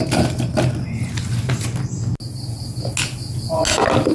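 Glass blender jar being handled: light knocks as ingredients go in, then a louder clatter about three and a half seconds in as the plastic lid is set onto the jar. A steady high-pitched tone and a low hum run behind.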